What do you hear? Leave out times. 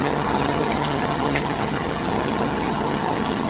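Tap water running steadily, an even rushing sound that swells a little and eases again.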